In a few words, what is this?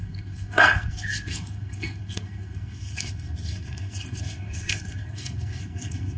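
knock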